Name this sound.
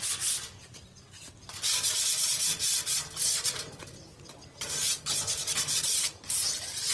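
metal sanding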